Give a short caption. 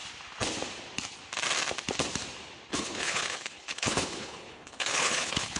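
A consumer firework cake firing aerial shells.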